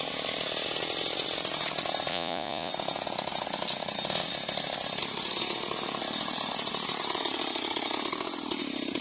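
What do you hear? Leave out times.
Stihl MS 381 two-stroke chainsaw running at high speed.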